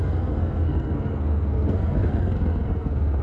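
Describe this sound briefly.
Honda XRE 300 Rally's single-cylinder engine with its stock exhaust, running under way.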